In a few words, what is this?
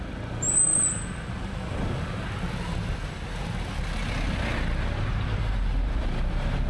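road traffic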